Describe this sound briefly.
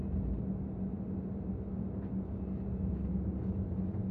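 Nissan Diesel ADG-RA273MAN city bus's diesel engine, heard from inside the passenger cabin, running steadily as the bus drives.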